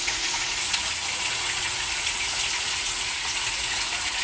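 Whole tilapia frying in hot oil in a pan: a steady sizzle with fine crackles.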